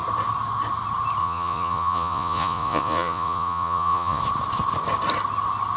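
A steady chorus of cicadas droning at one pitch, with a few faint clicks and scrapes of a knife slicing steak on a wooden cutting board.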